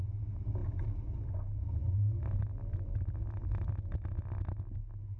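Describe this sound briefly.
Jeep Wrangler TJ running at low speed through mud on a rough trail, a heavy low rumble heard from the bonnet.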